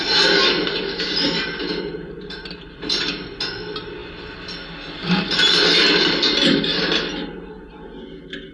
Šv. Stepono g., Vilnius, Lithuania - Construction site wire fence
Dual contact microphone recording of a construction fence. Dynamic sounds - footsteps and cars resonating through the wires, as well as sudden gushes of wind rattling the fence. Recorded using ZOOM H5.